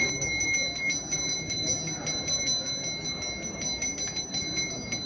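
Temple puja bell rung rapidly and without a break during the abhishekam: a fast, even run of metallic strokes under a steady high ringing. The lowest ringing tone drops out about half a second in.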